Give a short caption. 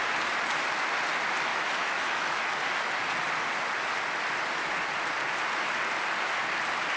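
A large audience applauding steadily, the clapping sustained without a break.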